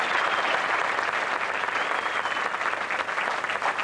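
Audience applauding steadily: a dense patter of many people clapping at once.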